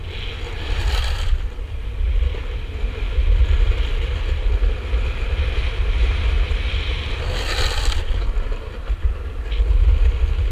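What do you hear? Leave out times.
Longboard wheels rolling fast on asphalt under heavy wind rumble on the microphone.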